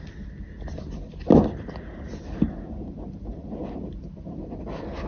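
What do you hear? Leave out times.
Clear plastic wrap being torn and peeled off a small cardboard Apple AirPods Pro box, crinkling.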